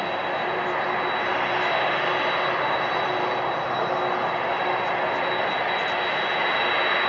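Jet engines of a Boeing 747-400 freighter running as it taxis and turns on the runway: a steady rushing jet noise with a thin high whine, growing slightly louder.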